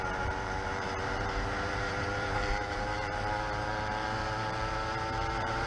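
YD100 two-stroke motorized-bicycle engine with a window piston running steadily, its pitch creeping up slightly.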